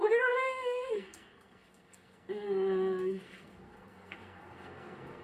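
A cat gives one long, drawn-out meow of about a second, just after a sharp click. A couple of seconds later a woman hums a short low note.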